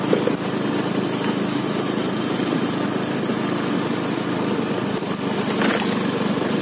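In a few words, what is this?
motor scooter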